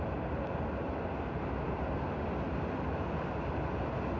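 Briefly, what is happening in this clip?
STM vacuum maintenance (dust-collector) train approaching and running through a metro station.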